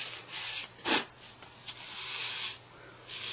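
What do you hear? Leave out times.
A wide paintbrush loaded with black paint swept back and forth over a stretched canvas.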